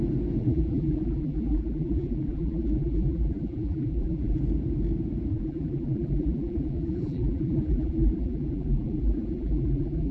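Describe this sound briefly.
Steady low rumble inside the passenger cabin of a Boeing 737-800 in flight during its descent, from the CFM56-7B engines and the airflow over the fuselage, heard from a window seat.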